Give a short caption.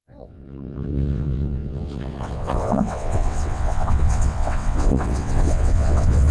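Muffled underwater sound of water rushing and bubbling around a submerged camera, with scattered clicks and pops.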